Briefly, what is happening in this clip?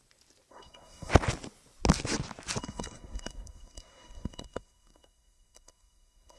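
Clicks, knocks and a longer clatter of handling as a LiPo battery lead and connectors are unplugged and plugged back in.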